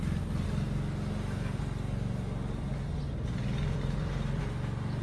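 Engine of a grass mower running steadily, a constant low engine hum.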